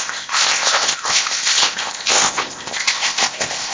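Foil wrapping crinkling and rustling in irregular handfuls as it is pulled open by hand.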